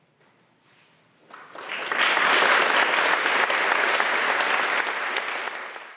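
Audience applause breaking out about one and a half seconds in, after a brief hush, and cut off abruptly near the end.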